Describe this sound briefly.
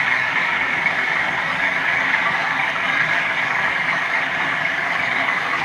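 OO gauge model freight train running past on the track: a steady rolling hiss and rumble of wheels and motor that slowly fades.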